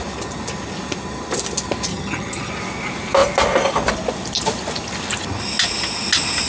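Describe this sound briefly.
Dishes and cutlery clinking and knocking at a table: scattered sharp clinks.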